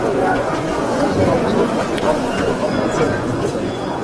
hupperdange, duarefstrooss
On the street during a public city venue day. The vivid sound of many voices and walking people inside several food and sale stands and information points.
Hupperdange, Duarrefstrooss
Auf der Straße während einem Ortsfest. Das lebendige Geräusch von vielen Stimmen und umher laufende Menschen an mehreren Essens- und Verkaufsständen und Informationspunkten. Aufgenommen von Pierre Obertin während eines Stadtfestes im Juni 2011.
Hupperdange, Duarrefstrooss
Dans la rue pendant une fête locale. Le bruit vivant de nombreuses voix et des gens qui courent dans toutes les directions, sur des stands d’alimentation, de vente et d’information. Enregistré par Pierre Obertin en mai 2011 au cours d’une fête en ville en juin 2011.
Project - Klangraum Our - topographic field recordings, sound objects and social ambiences
Luxembourg, 2 August 2011, 18:32